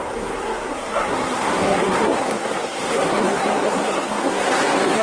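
Sea waves washing in on a shore, a noisy wash that swells and eases, with a bigger wave about four and a half seconds in.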